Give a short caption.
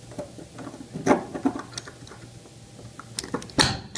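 Steel bearing parts and washers of a can seamer roll assembly clicking and clinking as they are handled and fitted together by hand, with about five louder knocks spread through.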